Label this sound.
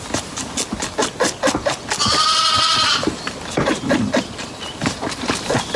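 lamb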